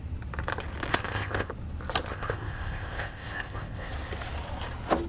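Clear plastic packaging tray being handled, giving scattered light clicks and crinkles as the plastic flexes and shifts.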